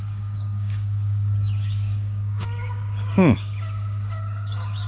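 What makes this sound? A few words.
goose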